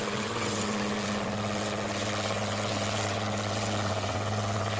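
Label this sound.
truck engine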